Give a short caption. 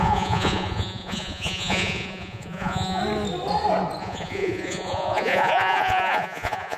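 Basketball game on an indoor hardwood court: the ball bouncing, players' shoes squeaking in short rising-and-falling chirps, and voices calling out.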